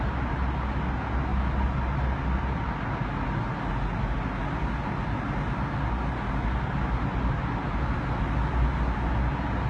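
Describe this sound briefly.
Steady road noise of a car driving through a road tunnel, heard from inside the cabin: a deep, even rumble with a constant rush of tyre and traffic noise over it.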